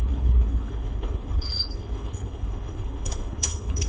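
A few small sharp clicks of tiny metal phone parts being handled: the screwed-down connector cover bracket is lifted off an iPhone's logic board and set down, with a brief faint high ping about halfway through. A steady low hum runs underneath.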